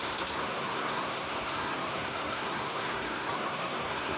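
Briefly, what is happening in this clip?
Insects calling in three bursts of rapid, high-pitched pulsing.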